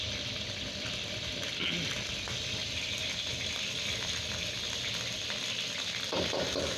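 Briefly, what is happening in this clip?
Hot oil and chopped aromatics sizzling in a steel wok over a gas burner. A metal ladle scrapes and clanks against the wok in several bursts as the food is stir-fried.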